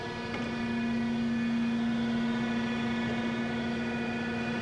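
Heald 261 rotary surface grinder running with its grinding-wheel spindle turning: a steady electric hum with one strong tone, with a faint click about half a second in.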